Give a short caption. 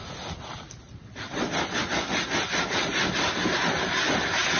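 Dirt scraped up with a shovel.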